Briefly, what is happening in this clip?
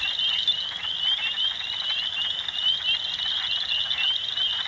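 A dense night chorus of frogs: many short, high-pitched rising calls overlap without a break at a steady level.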